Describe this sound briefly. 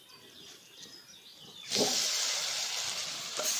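Birds chirping and calling in the background throughout, with short high chirps.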